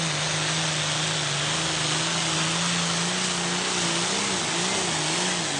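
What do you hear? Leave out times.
John Deere 4430 hot farm pulling tractor's 466 cubic-inch turbocharged diesel running flat out under load as it drags the weight sled, with a high whine over the engine.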